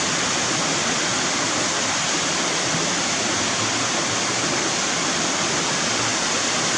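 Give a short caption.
Small waterfall and creek rapids running over rock ledges: a steady, even rush of water with no change throughout.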